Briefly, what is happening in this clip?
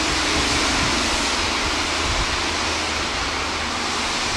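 Network Rail multi-purpose vehicle running away along the track: a steady hiss over a low engine rumble, slowly fading.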